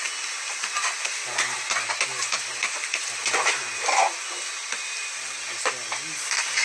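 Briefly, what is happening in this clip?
Hands working bread dough: balls of dough patted and turned on a flour-dusted cloth and dough pulled from a steel bowl, giving soft slaps, rustling and many scattered clicks and crackles.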